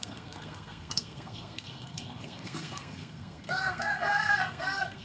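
A rooster crows once, a long call starting about three and a half seconds in. Before it, light splashes and clicks of water in a metal bowl as hands wash banana slices.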